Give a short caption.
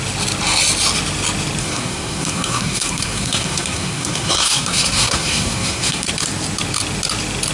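Small scissors snipping through cardstock in short, quiet cuts, working closely around a stamped word. The snips come irregularly.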